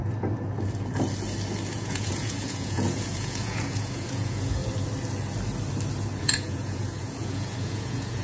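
Finely chopped onion hitting hot oil in a nonstick kadai and sizzling steadily from about a second in. A sharp clink a little past halfway and a softer one near the end.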